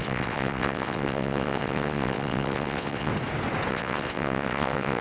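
Scenic Railway wooden roller coaster train running along its timber track, a steady loud rumble of wheels with many small clatters and knocks from the track joints.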